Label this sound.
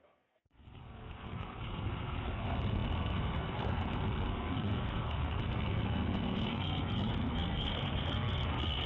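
motorcycles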